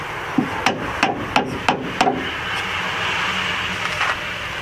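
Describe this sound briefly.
Hammer blows on a car's front suspension control arm, knocking it into position to line up its bolt holes.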